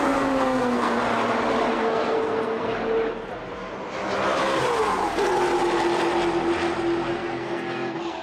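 Time attack race cars passing at speed on the straight, engines loud at high revs. A second car comes by about three and a half seconds in, and its engine note drops sharply as it passes, then fades.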